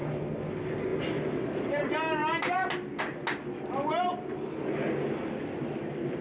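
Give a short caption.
Indistinct chatter of sideline spectators.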